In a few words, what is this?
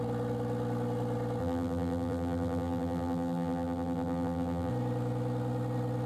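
car exhaust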